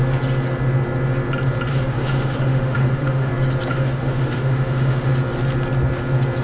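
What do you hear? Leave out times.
Knife cutting into a hanging swordfish's flesh, faint wet squishing with scattered small ticks, over a steady low machine hum.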